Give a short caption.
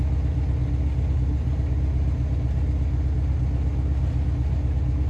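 1979 Alfa Romeo Alfetta idling, heard right at the exhaust tailpipe: a steady, even, low burble from an engine running smoothly.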